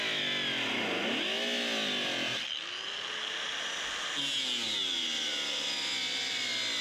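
Chicago Electric 4-1/2 in. 6 amp corded angle grinder with a cutoff wheel cutting through metal. The motor's pitch sags as the wheel bites into the cut and climbs back as the load eases, several times over, with a short let-up about two and a half seconds in.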